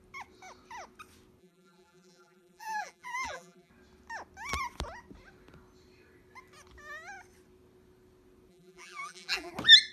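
A small puppy giving short, high-pitched yips and whines while playing, in several clusters with the loudest near the end.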